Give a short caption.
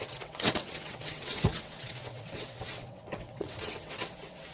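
Plastic shrink wrap crinkling and tearing as it is pulled off a sealed trading-card box, in repeated rustles mixed with a few knocks from handling the box.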